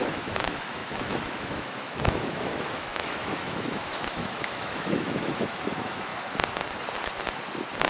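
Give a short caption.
A small hatchback car manoeuvring slowly into a parking space at low engine revs. Irregular crackles and knocks from wind on the microphone run over it.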